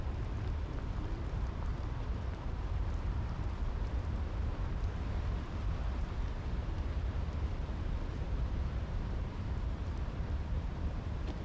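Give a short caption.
Steady, unbroken rush of a swollen, fast-flowing river running through rapids.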